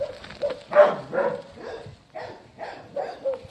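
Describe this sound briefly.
Several dogs barking and yipping in short, irregular bursts during rough play.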